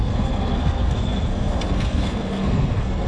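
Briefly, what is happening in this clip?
Homemade all-wheel-drive mobility scooter rolling steadily along a trail: a continuous rumble of wheels and drive, with a faint high whine that comes and goes and a few sharp knocks.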